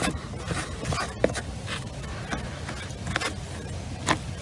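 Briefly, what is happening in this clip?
Plastic spatula scraping and smearing Bondo body filler across a dashboard frame, in faint, short, irregular strokes.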